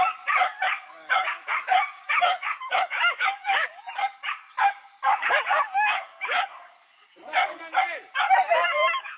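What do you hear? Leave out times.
Hunting dogs yelping and baying in rapid, overlapping calls, the cry of dogs on a wild boar's trail.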